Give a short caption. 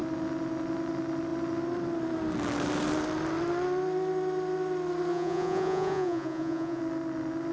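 ZMR250 racing quadcopter's four motors and propellers whining steadily as heard from the onboard camera.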